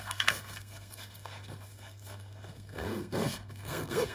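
Zipper on a backpack's mesh lid pocket being worked, with fabric rustling and a cable being handled; the longest zipping and rustling comes about three seconds in.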